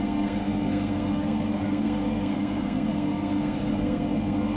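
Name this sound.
straight razor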